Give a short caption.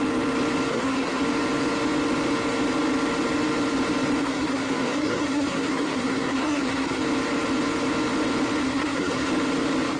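Mr. Heater kerosene torpedo heater starting up.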